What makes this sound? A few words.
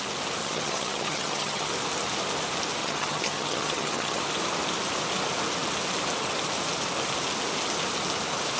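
rain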